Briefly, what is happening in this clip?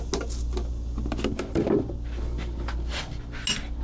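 Wood being sanded by hand.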